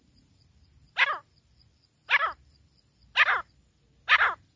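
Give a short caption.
Grey francolin (teetar) calling.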